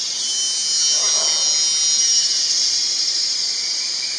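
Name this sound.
insects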